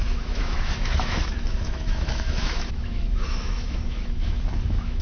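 Clothing and jacket fabric rustling close to the microphone, loudest in the first half, over the steady low rumble and hum of a passenger rail car.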